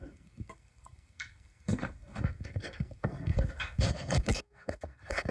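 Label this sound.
camera handling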